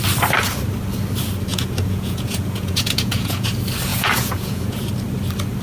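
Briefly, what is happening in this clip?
Paper pages of a paperback workbook being turned by hand: soft rustling with a few sharp page flicks.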